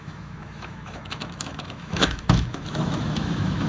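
A front door and a glass storm door being opened: a few small latch and handle clicks, then two sharp clunks about two and a half seconds in. After them, steady road traffic noise from outside comes in.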